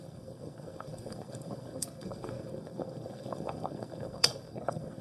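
Pot of whole chicken and ginseng broth boiling, its bubbles making many small pops and gurgles. One sharp, louder click comes about four and a half seconds in.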